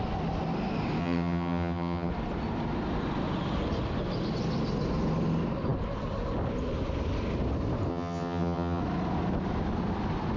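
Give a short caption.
Go-kart engine running at speed during a lap, its note repeatedly rising under acceleration and dropping off as it slows for corners.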